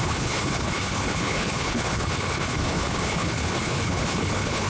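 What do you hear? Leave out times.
Steady low hiss of room tone with a faint hum underneath; the hand work on the wires makes no distinct sound.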